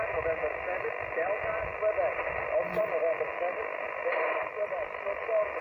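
A distant amateur station's voice coming over a portable transceiver's speaker: thin, narrow-band speech half-buried in steady radio hiss, which cuts off abruptly as the transmission ends.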